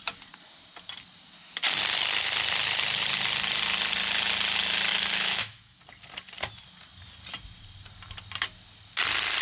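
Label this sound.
impact wrench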